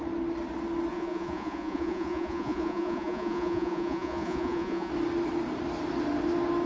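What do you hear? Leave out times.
Electric locomotive of a PKP Intercity train running.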